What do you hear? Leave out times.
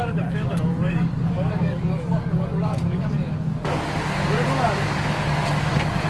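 Indistinct voices of people talking over the steady drone of a boat engine.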